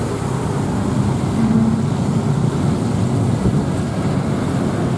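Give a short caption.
Busy traffic on a wet road: motorcycles, cars and intercity buses passing, with tyre hiss and a vehicle horn tooting.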